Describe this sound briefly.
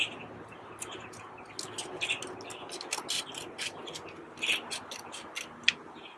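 Small scissors snipping around a circle in a sheet of paper.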